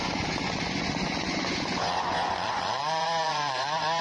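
Two-stroke chainsaw engine running, its pitch rising and falling near the end as the throttle is worked.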